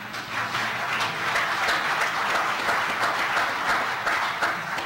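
Audience applauding, a dense spread of handclaps that tapers off near the end.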